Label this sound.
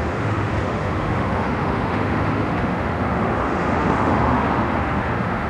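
jet airliner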